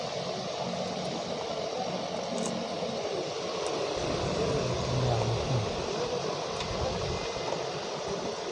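Steady fan-like hiss and low hum of room background noise, with a few faint taps as cardboard product boxes are handled.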